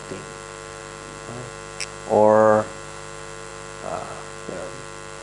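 Steady electrical mains hum on the recording's audio line, with one short drawn-out vocal 'uh' from the speaker about halfway through.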